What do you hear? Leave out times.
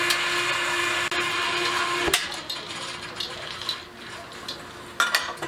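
A machine's electric motor runs with a steady hum.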